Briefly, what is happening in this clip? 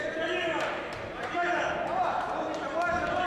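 Raised voices shouting in an arena, with a few dull thuds from the grappling fighters on the cage mat.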